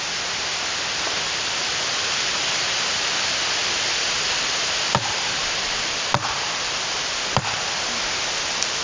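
Hatchet striking into a small log three times, about a second apart, then a fainter knock near the end: splitting damp wood to get at its dry core. A steady hiss runs underneath.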